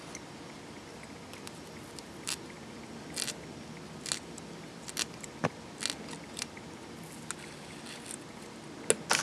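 Tying thread being whip-finished by hand at the head of a foam dry fly in a vise: faint, scattered light clicks and ticks, a few a second at most, with a couple of sharper ticks near the end.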